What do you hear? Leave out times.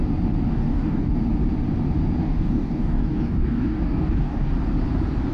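Steady rushing of a waterfall, an even noise that holds constant with no strikes or pauses.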